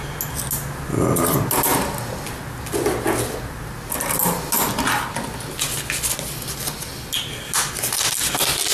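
Half-dollar coins clicking and clinking against one another as they are handled and stacked by hand, in scattered short clicks that come thicker near the end.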